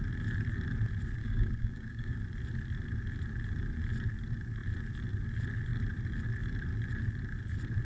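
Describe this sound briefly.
Wind rushing over a handlebar-mounted camera's microphone and the low rumble of bicycle tyres rolling fast downhill on an asphalt road, with a steady faint high whine and a couple of brief rattles over bumps.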